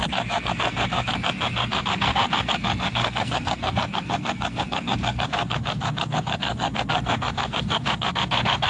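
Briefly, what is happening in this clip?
Spirit box app on a phone sweeping through static.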